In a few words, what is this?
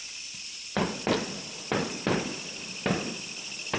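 fireworks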